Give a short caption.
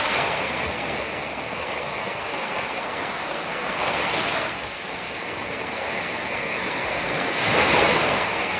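Sea waves breaking on the shore.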